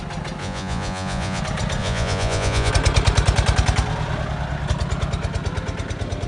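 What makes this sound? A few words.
tractor engine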